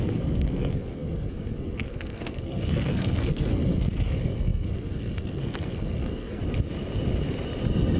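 Mountain bike tyres rumbling over a dirt trail at speed, with wind buffeting the helmet-mounted camera's microphone, heard as a loud, steady low roar. A few sharp knocks come from the bike hitting bumps.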